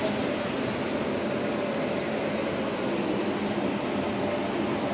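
Steady rushing noise of an automatic train washing plant: water jets spraying and rotating brushes scrubbing the side of a passenger coach that rolls slowly through.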